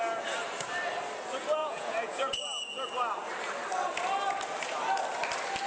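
Many voices shouting and talking in a gym, with scattered thuds. A short referee's whistle blast comes about two seconds in.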